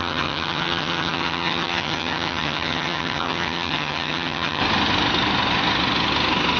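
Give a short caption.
Diesel engine of an ACE hydra pick-and-carry crane running steadily under load as the crane lifts a heavy tanker body, with a few sharp knocks.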